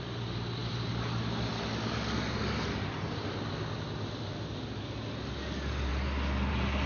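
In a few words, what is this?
engine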